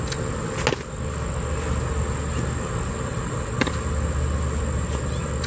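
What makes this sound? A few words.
catcher's mitt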